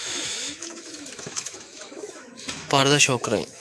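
Domestic pigeons cooing softly in low, rounded calls for the first couple of seconds, followed by a man talking.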